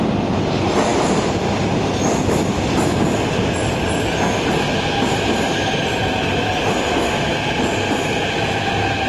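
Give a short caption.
Kyiv metro train running into a station with a steady loud rumble of wheels on rail.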